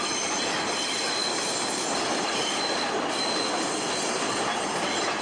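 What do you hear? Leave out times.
Kawasaki R160B subway train on elevated track pulling out and rolling away, a steady rumble of wheels on rail with its wheels squealing in several high steady tones.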